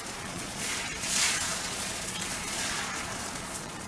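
Cucumber thalipeeth batter sizzling on a hot tawa as it is spread thin with wet hands, the water hissing on the hot iron. The sizzle swells briefly about a second in.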